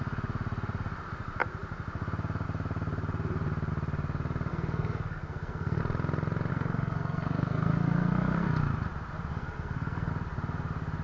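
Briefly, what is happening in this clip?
Small motor scooter's engine running at low speed, its pitch rising and falling with the throttle.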